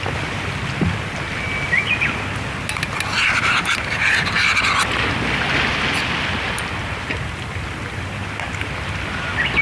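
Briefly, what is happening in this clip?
Chopsticks clicking and scraping against a frying pan in scattered bursts as sausages are picked out, over a steady background hiss.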